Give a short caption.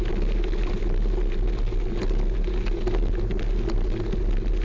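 Off-road motorcycle running steadily along a gravel track, with wind buffeting the camera microphone and small ticks from gravel under the tyres.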